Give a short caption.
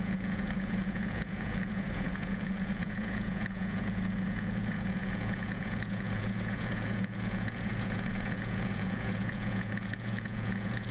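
John Deere D140 lawn tractor engine running steadily under load while driving its front-mounted snow thrower, a constant low drone close to the engine.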